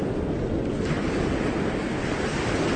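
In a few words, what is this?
ocean waves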